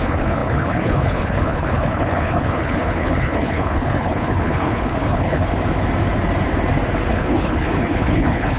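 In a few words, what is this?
truck engine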